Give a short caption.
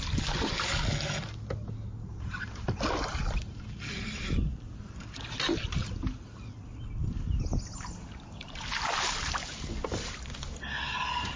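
Irregular splashing and knocking around a small aluminium fishing boat while a hooked fish is played on a spinning rod.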